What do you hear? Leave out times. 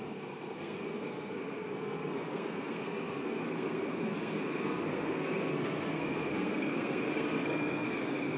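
81-765 "Moskva" metro train running into the station: the rumble of its wheels and running gear grows steadily louder as it approaches and draws alongside.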